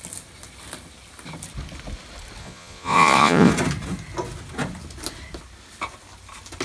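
Pavers being lifted out of a rusty steel wheelbarrow and set down on the ground. A loud scrape and clunk of paver against metal comes about three seconds in, followed by lighter knocks.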